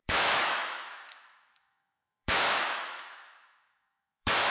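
Three shots from a Ruger Wrangler .22 LR single-action revolver, about two seconds apart. Each is a sharp crack followed by a long reverberating tail off the walls of an indoor range.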